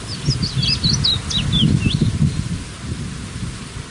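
A songbird singing one quick phrase of high chirps, about two seconds long, over a low, uneven rumble.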